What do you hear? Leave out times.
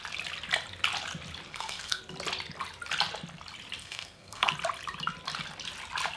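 Hands swishing and splashing blanched spinach in a glass bowl of cold water, rinsing it to take the heat out.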